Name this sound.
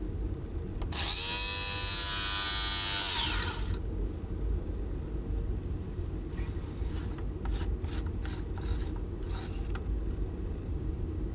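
lint remover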